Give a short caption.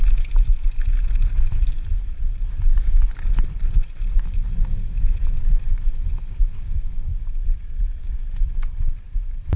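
Mountain bike riding fast down a dirt singletrack, with the rush and buffeting of wind on the camera's microphone and frequent rattling knocks from the bike over bumps.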